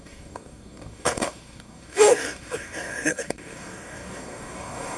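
A sharp knock about a second in and a few short yelps, then a car's engine and tyres growing steadily louder as it draws closer.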